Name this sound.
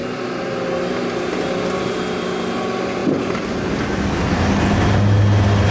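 construction machinery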